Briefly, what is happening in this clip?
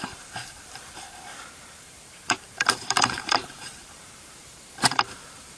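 Handling noise from a Tokyo Marui VSR-10 bolt-action airsoft sniper rifle.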